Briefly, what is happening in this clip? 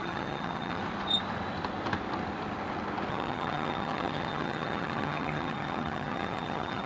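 Model passenger cars rolling along the layout's track: a steady rolling rumble that slowly grows louder.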